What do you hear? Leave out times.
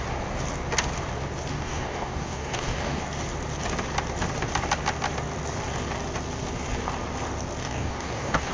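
A plastic-gloved hand kneading and squeezing ground-meat meatloaf mixture with breadcrumbs in a stainless steel bowl: soft crackling and squishing with scattered small clicks and a few sharper ticks.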